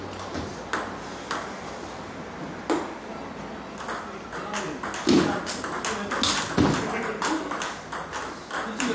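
Table tennis rally: a celluloid/plastic ping-pong ball clicking sharply off rubber paddles and bouncing on the table, in irregular single hits with a quicker run of hits about five seconds in.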